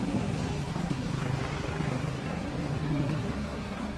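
Jet airliner engines heard from a distance: a steady low rumble, easing slightly near the end.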